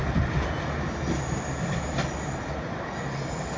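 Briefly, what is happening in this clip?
Two-car diesel multiple unit pulling away down the line, its engine and wheels on the rails fading slowly, with a thin steady high squeal from the wheels.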